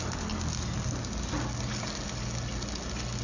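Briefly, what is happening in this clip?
Pork belly sizzling on a charcoal grill, the fat crackling with many small pops, over a low steady hum.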